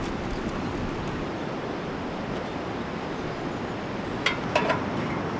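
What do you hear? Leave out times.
Steady rushing of a fast river.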